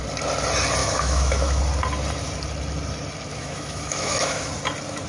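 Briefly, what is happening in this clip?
A metal spoon stirring thick goat meat pickle in an aluminium pressure-cooker pot.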